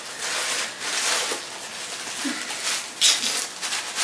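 Rustling and swishing as a long wig and its bag are handled and the wig's hair is shaken, with short sharper rustles about three seconds in.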